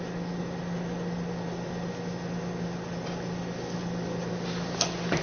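Steady low room hum, like a fan or appliance, with a sharp tap about four and a half seconds in and a lighter one just after.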